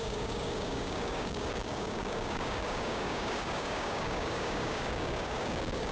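FPV racing quadcopter's electric motors and propellers running at speed, a loud, steady buzz with wind rushing over the onboard microphone.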